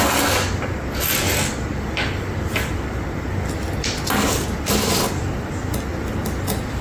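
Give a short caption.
Parts of a toy solar car kit being handled during assembly: scattered light clicks and rustles.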